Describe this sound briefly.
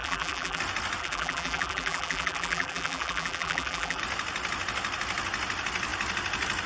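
An engine running steadily.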